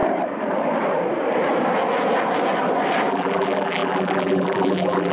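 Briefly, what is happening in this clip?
Su-30MK fighter jet's twin AL-31F turbofan engines running loud and steady through a low display pass, the sound sweeping up and down in pitch as the jet manoeuvres.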